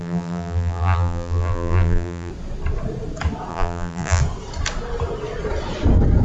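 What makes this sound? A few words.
computer mouse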